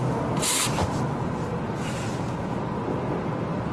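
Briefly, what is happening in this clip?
Steady low rumble.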